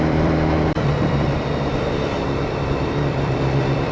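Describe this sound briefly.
BMW S1000R's inline-four engine running at steady cruising revs, over a steady rush of wind noise.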